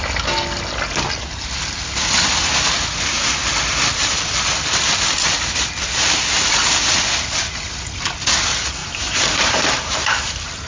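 Bundles of fresh vegetables and herbs being handled and laid into a stainless steel sink: leaves and stalks rustling, with a few light knocks.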